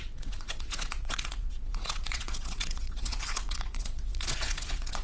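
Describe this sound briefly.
Crinkling and rustling of a foil Pokémon booster-pack wrapper and cards being handled.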